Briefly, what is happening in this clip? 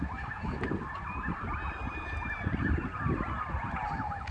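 Emergency vehicle siren wailing, its pitch sliding slowly up and down and echoing.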